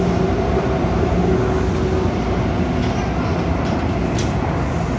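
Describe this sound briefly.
Interior of a CAF-built MTR Tung Chung Line train running: a steady rumble from the wheels and running gear.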